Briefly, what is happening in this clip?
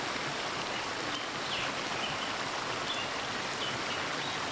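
Babbling stream running steadily.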